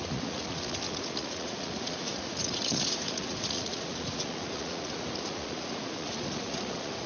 Soundscapes > Nature
Tall Grass Brushing Together in the Wind with Small Waterfall master
A close up (asmr) recording of tall grass brushing against itself in a gentle breeze. The background wash noise is from a small waterfall about 200 ft behind the grass. Recorded using Sennheiser shotgun mic Zoom F3 recorder
ambient, asmr, brush, brushing, field-recording, grass, ground, nature, outdoors, sound-design, water, waterfall, wind